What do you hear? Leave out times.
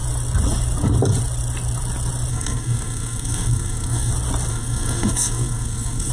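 Steady electrical mains hum, with a few faint rustles of ribbon being looped and pinched on a bow maker.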